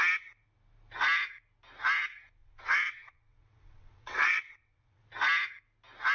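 Duck quacking: seven short quacks, about one a second.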